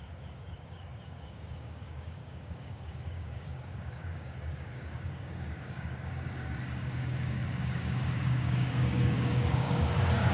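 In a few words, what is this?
insects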